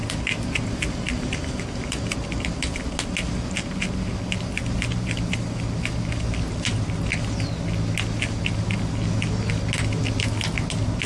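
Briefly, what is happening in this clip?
Prairie dog nibbling and crunching dry, uncooked instant ramen noodles: many small crisp crunches at an irregular pace, a couple of them sharper. A faint steady low hum lies underneath.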